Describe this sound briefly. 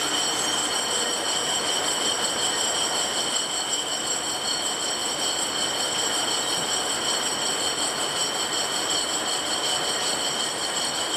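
Machine-shop cutting noise in two parts: first a lathe turning a bronze part, with steady hiss under several steady high whines.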